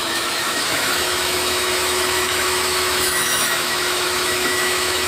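Table saw running with a steady, even pitch while the end of a short board is fed through the blade for a light squaring trim.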